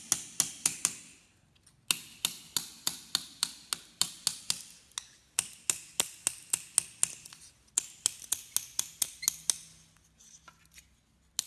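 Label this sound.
hammer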